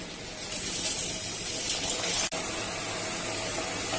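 Batter-coated baby potatoes deep-frying in hot oil in a steel kadai, a steady sizzling hiss.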